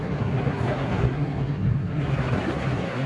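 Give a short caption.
Steady road noise heard from inside a vehicle driving in heavy rain: a constant low engine hum under the hiss of wet tyres and rain.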